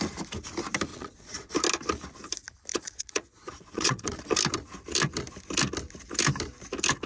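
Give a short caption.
Small ratchet with an extended 10 mm socket clicking in rapid runs while backing out the airbag controller's mounting bolts, with metallic rattling of the tool and bolts.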